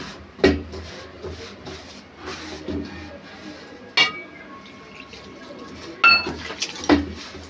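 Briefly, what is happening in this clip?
Metal mixing bowl clinking and ringing as dough is kneaded by hand in it: about eight sharp knocks at irregular intervals, each with a brief metallic ring, over soft rubbing and squishing of flour and dough.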